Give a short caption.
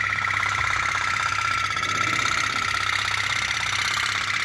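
Tin toy pop-pop steam boat, its candle-heated boiler starting up.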